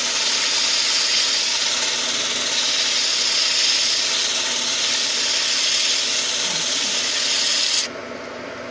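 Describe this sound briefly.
Hand-held sandpaper rubbing on a spalted birch workpiece spinning on a wood lathe: a steady hiss over the lathe's hum during the first sanding pass.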